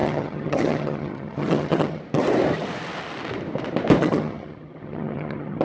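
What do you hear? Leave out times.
Fireworks going off all around.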